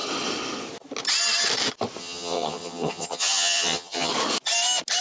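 Cordless electric screwdriver driving long side-panel screws home, its motor whining in three short runs of under a second each, the pitch rising as each run starts.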